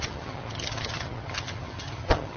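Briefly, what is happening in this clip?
Assembly-line machinery.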